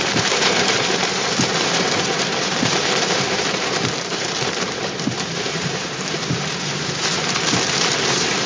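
Heavy rain hitting a car's roof and windscreen, heard from inside the cabin: a steady hiss with frequent sharp drop hits.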